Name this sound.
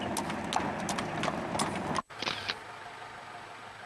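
horse hooves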